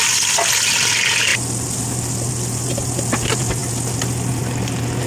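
Water poured into hot oil and spices in a cooking pot, giving a loud hiss for nearly two seconds. It then settles to a quieter steady bubbling with a few sharp pops as the pot boils, over a low steady hum, and cuts off suddenly near the end.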